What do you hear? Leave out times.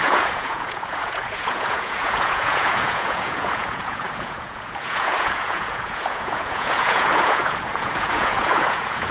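Small waves gently breaking and washing up on a sandy beach, recorded close up.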